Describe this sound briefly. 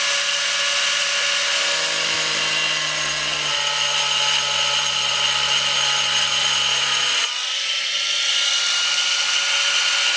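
Electric angle grinder with a cutting disc running, cutting into a plastic drum.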